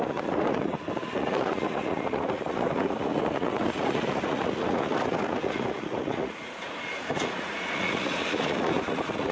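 Twin-engine jet airliner on its takeoff roll, engines at takeoff thrust and heard from behind as it accelerates away: a loud, steady rushing noise that dips briefly a little past halfway.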